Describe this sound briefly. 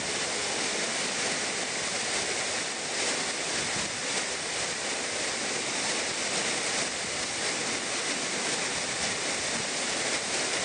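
Torrential tropical rain pouring down in a steady hiss.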